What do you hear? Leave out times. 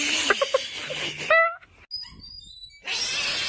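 Cats meowing in several long calls that waver in pitch.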